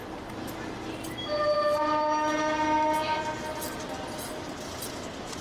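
A train horn sounds one pitched blast of about two seconds, starting about a second in, over a steady background rumble.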